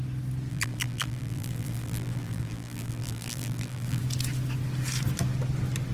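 Miniature schnauzer puppies' paws scuffling on gravel: scattered small clicks and crunches of pebbles, with a cluster of sharp clicks about half a second in. A steady low hum runs underneath.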